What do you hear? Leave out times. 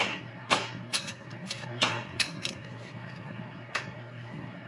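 A hand tool worked against a screw extractor jammed in a broken engine temperature sensor: irregular metallic clicks and creaks as the tool is twisted, over a steady low hum. The sensor does not break loose.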